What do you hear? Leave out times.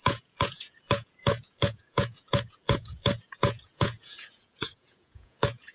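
Machete blade chopping notches into a small green bamboo tube.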